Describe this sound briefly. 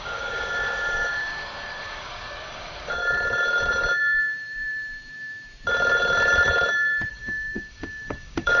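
A telephone ringing.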